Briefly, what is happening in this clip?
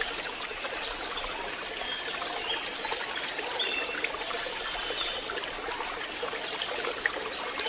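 Steady rain falling, a continuous even hiss, with short high squeaks now and then.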